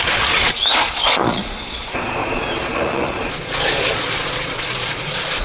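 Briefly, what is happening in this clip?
Two loud, crisp crunching cuts, a cleaver chopping through a head of lettuce on a wooden chopping board.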